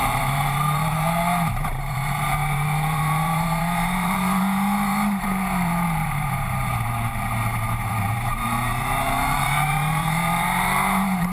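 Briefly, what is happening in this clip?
A Honda CBR sport bike's engine, heard from on board, revving up through the gears and falling back under braking, its pitch dropping suddenly at each shift, over steady wind rush.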